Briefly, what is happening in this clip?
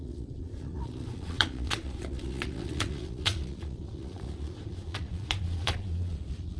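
A German Shepherd biting and tugging at bubble wrap.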